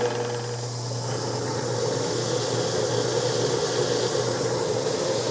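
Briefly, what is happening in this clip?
Milling machine motor and spindle running with an end mill cutting into a steel block.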